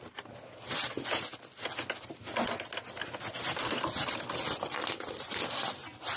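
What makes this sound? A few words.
socket wrench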